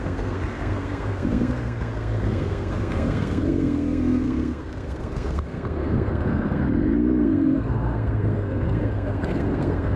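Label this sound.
dirt bike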